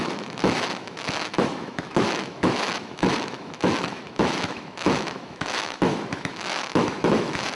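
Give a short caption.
Consumer firework cake firing.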